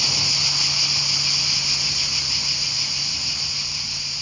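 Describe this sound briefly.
Insects chirring in a steady high-pitched drone, slowly fading, over a faint low hum.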